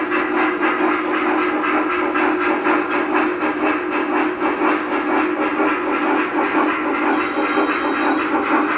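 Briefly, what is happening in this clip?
Lionel O gauge model steam locomotives running on three-rail track. Their wheels and motors make a steady running noise, with fast, even chuffing from the locomotives' RailSounds steam sound.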